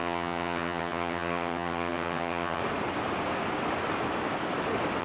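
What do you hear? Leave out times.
Muddy floodwater cascading over a washed-out road edge and rushing down an eroded gully: a loud, steady rush of water.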